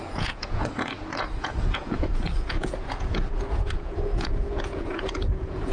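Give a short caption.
Irregular metallic clicks and knocks from an aluminium antenna mount being tightened and worked by hand.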